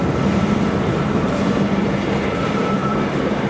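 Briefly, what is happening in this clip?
Steady machinery hum with a low drone as a roundhouse turntable slowly turns a diesel locomotive.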